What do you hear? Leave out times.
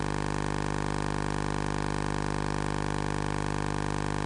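A loud, steady droning hum made of many even tones, with no breaks or rhythm.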